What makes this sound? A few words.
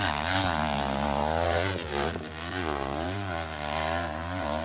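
motorcycle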